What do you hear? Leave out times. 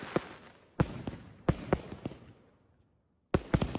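Dense, rapid barrage of shots and bursts from several consumer firework cakes firing at once.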